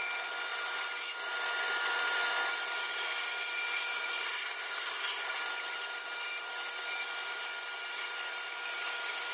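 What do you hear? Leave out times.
Bandsaw running and cutting a curve through a wooden board, a steady saw noise with a faint hum of fixed tones.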